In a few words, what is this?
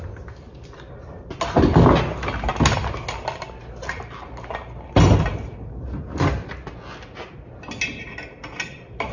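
drill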